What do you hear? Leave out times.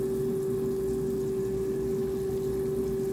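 Sliced onions sizzling in hot margarine and olive oil in a nonstick wok, over a steady hum.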